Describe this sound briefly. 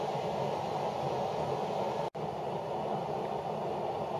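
Boilex Ultraclean 1 stove with its fan turned up to maximum, a steady rushing noise of the fan-forced flame burning methyl ester fuel blocks under a large pot of heating water. The stove's noise is the sign of its burning power: a slight fall in it has just called for a fresh fuel block.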